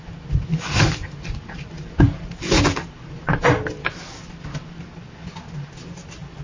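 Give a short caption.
Chef's knife cutting an onion on a plastic cutting board.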